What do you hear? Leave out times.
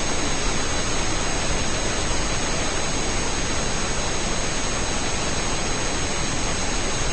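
Steady hiss of static-like background noise, with a few thin, constant high-pitched whines running through it and no other event.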